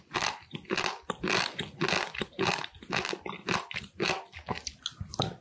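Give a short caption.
Close-miked chewing of raw warty sea squirt (Styela plicata), its tough skin crunching in quick, irregular crunches.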